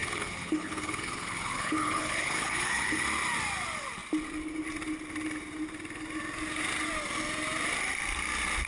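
Go-kart engines: a steady engine note close by, with the engines of other karts rising and falling in pitch as they run around the circuit. A few clicks and a sharp knock near the end.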